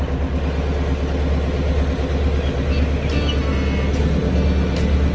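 Narrowboat engine running steadily at cruising speed, a constant low drone.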